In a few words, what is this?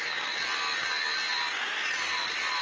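angle grinder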